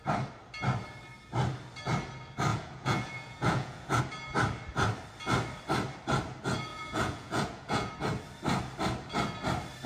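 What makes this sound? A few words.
steam locomotive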